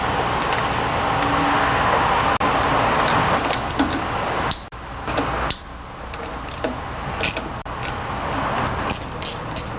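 Light clicks and metallic clinks of a plastic flywheel cover being fitted onto a Briggs & Stratton Vanguard V-twin engine and its centre screw driven in with a hand tool. The clicks come mostly in the second half, over a steady hiss.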